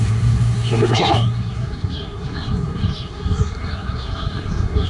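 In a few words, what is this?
goat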